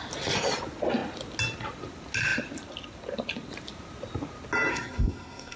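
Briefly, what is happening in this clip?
People eating instant noodles with chopsticks: quiet chewing and slurping of noodles.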